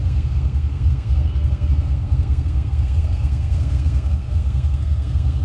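Engines of classic race cars running close by, a loud, steady low rumble.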